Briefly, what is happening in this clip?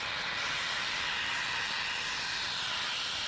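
Steam locomotive's cylinder drain cocks blowing off steam in a loud, steady hiss.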